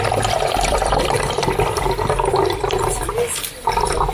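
Water pouring in a steady stream from a soft plastic water bag into a mont-bell camping pot, splashing and filling the pot.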